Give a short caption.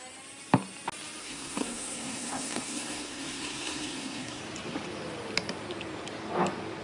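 A hammer knocks wooden dowels into drilled holes in a timber block.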